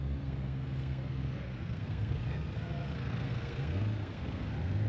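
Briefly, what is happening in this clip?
A car engine running at changing revs, its pitch stepping and rising a few times as it pulls, with indistinct voices in the background.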